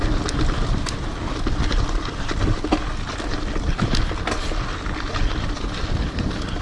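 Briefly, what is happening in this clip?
Wind rushing over the microphone of a mountain bike's handlebar camera, with the rattle and knocks of the bike and its tyres riding fast over rock and a rough dirt trail.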